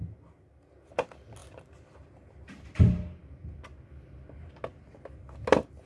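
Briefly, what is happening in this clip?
Small cardboard box of a model bus being handled by hand.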